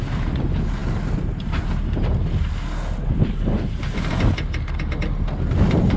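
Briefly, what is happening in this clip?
Wind buffeting the microphone, with repeated short clicks from a mast winch as the mainsail is winched up.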